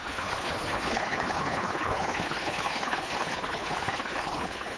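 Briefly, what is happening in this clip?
Amtrak passenger train of Amfleet coaches passing close at speed, its wheels rushing steadily on the rails.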